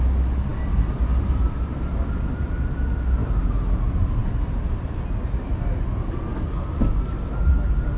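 Heavy city street traffic rumble, with a distant siren wailing slowly up and down twice.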